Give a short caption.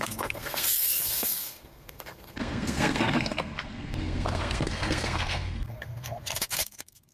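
A car tyre rolling slowly over objects on pavement and crushing them: crunching, cracking and popping sounds in several short bursts. Abrupt cuts separate them, a few with a brief moment of silence.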